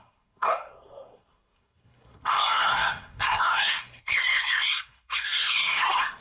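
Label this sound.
cat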